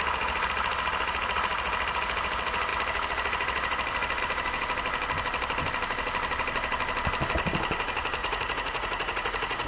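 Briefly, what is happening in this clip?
Small pressurized rhombic-drive Stirling engine with its generator running down after its burner flame has gone out.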